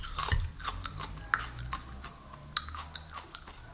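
A bite into a raw piece of aloe vera leaf, followed by chewing: a run of crisp, irregular crunches and clicks.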